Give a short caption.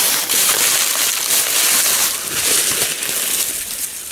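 Dry fallen leaves crunching and rustling, with crackly clicks.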